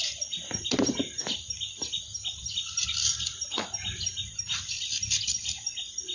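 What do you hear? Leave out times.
Kitchen knife slicing a raw green mango into thin strips on a plastic cutting board: soft cuts and taps of the blade.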